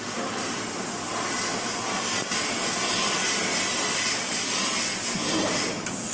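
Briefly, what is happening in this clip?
2 kW CNC laser cutter cutting 3 mm mild steel plate: a steady rushing hiss with a strong high hiss on top, from the cutting jet and the machine.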